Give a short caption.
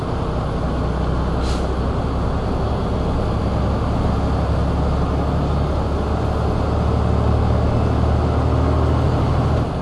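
Tractor-trailer's diesel engine running under load while pulling full double trailers, a deep steady drone over road noise. The engine note drops off and picks up again a few times.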